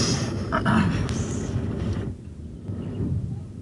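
A car's engine and tyres rumbling at low speed over a rutted, muddy dirt track, heard from inside the car; the track is rough enough that the driver wants a 4x4. A hiss over the rumble for the first couple of seconds, then quieter.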